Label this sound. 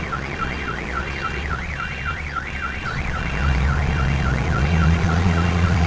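heavy machinery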